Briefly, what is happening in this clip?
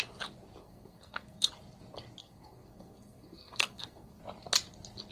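Close-miked eating sounds of glazed ribs and oxtails taken by hand off the bone: irregular wet chewing and biting clicks and smacks.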